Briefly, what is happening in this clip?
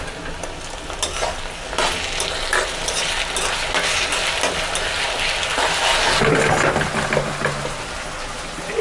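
Onions and a wet masala paste frying in oil in a kadai, with metal utensils clinking and scraping against the pan and bowl as the paste goes in and is stirred.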